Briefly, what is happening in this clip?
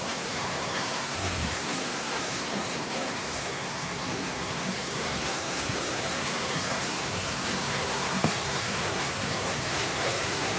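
Steady, even rushing hiss of running water from a small waterfall in a tropical glasshouse, with faint voices in the background.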